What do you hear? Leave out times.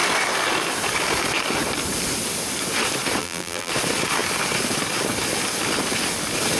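Skis sliding and scraping over packed snow on a downhill run, with wind rushing over the microphone: a steady noise throughout.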